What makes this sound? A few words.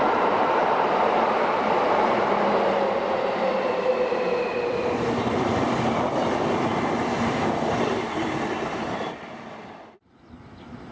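train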